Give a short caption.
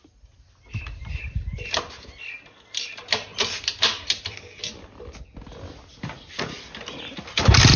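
TVS Radeon motorcycle: a few clicks and light knocks as it is readied.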